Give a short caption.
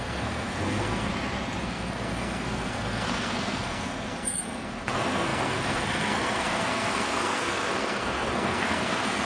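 Busy city street traffic: Routemaster double-decker buses and black taxi cabs running past, a steady mix of diesel engine rumble and road noise.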